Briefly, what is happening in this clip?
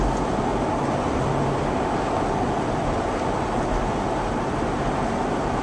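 Steady road noise inside a moving car: tyres on the pavement, with the engine running underneath.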